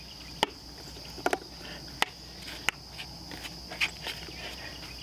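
Steady high chirring of insects, typical of crickets, with about half a dozen sharp clicks and knocks of plastic bell-waterer parts being handled and fitted together.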